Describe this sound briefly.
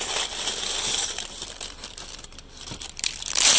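Plastic bags and cardboard crinkling and rustling as a hand rummages through boxes of discarded goods in a dumpster, in uneven bursts.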